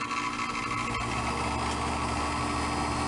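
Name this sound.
air conditioner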